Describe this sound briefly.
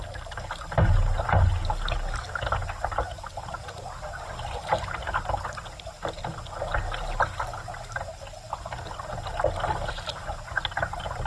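Kayak paddling: paddle strokes swishing and splashing in the water.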